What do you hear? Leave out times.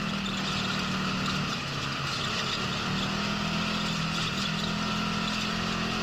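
Polaris RZR side-by-side's engine running continuously under way on a rocky dirt trail, its pitch dipping and recovering several times with the throttle, over steady tyre and gravel noise.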